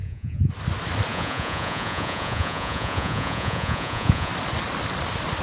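Small stream pouring down a stepped stone cascade: a steady rush of splashing water that comes in suddenly about a second in.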